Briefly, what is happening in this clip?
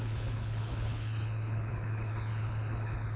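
Motorcycle cruising on an open road: wind rushing over the microphone with a steady low engine drone underneath.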